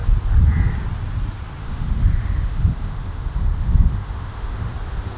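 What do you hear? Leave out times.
Outdoor ambience dominated by a steady low rumble.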